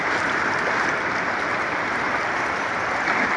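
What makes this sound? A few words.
river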